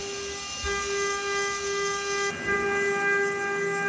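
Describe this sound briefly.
CNC milling spindle cutting an aluminium blank for a cycloidal disc: a loud, steady whine made of several held tones, which steps to a different pitch a few times as the cut changes.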